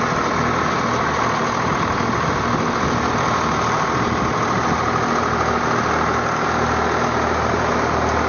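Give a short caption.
Swaraj 735 FE tractor's three-cylinder diesel engine running steadily under load, powering a paddy thresher, with the thresher's drum and blower adding an even rushing noise as paddy straw is fed through.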